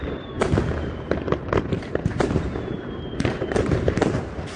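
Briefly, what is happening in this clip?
Fireworks going off almost without a break: a dense run of bangs and crackles from aerial shells and rockets bursting overhead.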